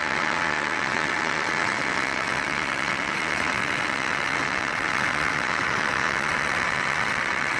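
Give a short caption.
Heavy diesel machinery running steadily: a continuous engine drone with a few constant hum tones and no change in pace.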